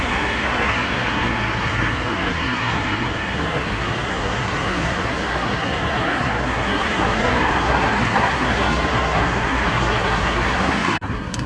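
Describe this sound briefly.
Steady road traffic noise from passing and idling cars.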